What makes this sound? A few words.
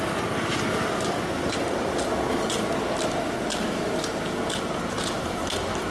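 traffic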